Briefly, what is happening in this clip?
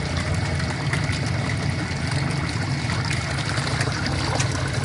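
Water trickling and splashing steadily into a recirculating eel tank.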